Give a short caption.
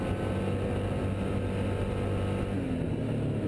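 Engine of an off-road vehicle running under way on a dirt road, heard close up from the machine it is mounted on, with wind rushing past.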